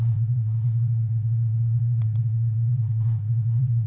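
A steady low hum, one unchanging tone, in the recording, with two faint clicks a little past halfway.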